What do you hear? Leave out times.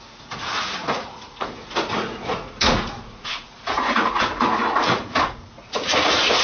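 Foil-covered baking pans handled and set down on a gas stovetop: aluminium foil crinkling in several bursts, with sharp knocks of the pans.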